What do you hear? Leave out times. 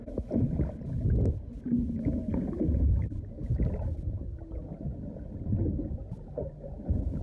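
Low, churning underwater noise, wavering throughout, with a few sharp clicks scattered through it.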